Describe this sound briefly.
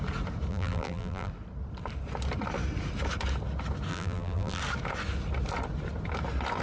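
Socket wrench on a long extension undoing the fuel filter bracket fasteners.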